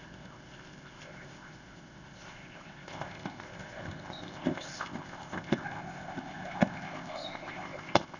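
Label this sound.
knocks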